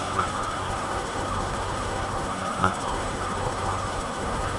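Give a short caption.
A steady hum and hiss from the recording.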